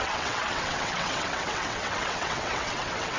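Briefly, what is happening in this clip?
Steady heavy rain falling on leaves and the ground.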